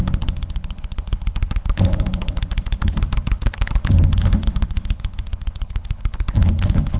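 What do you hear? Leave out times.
Paper percussion.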